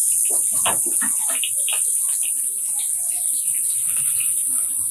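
Chopped onions sizzling in hot mustard oil in a frying pan: a steady high hiss with scattered crackles and pops.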